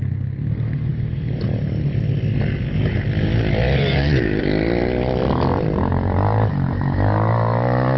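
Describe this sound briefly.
RPS Hawk DLX 250's air-cooled 230cc four-stroke engine revving hard and dropping back again and again as the dirt bike is ridden fast and jumped on a dirt track. The engine pitch rises and falls repeatedly, and the sound changes abruptly a couple of times where shots are cut together.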